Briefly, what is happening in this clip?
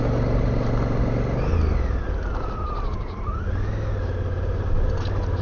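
Honda Africa Twin's 998 cc parallel-twin engine running at a steady cruise on a gravel road, with road and wind noise.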